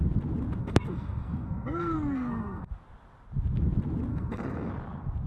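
A football struck hard with the instep in a power shot: one sharp thwack about half a second in, over wind rumbling on the microphone. A falling vocal whoop follows a second later.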